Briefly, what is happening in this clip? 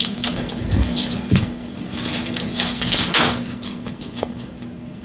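Baby squirrel, about six to seven weeks old, suckling from a feeding syringe: quick wet sucking and smacking clicks that come in clusters, over a faint steady hum.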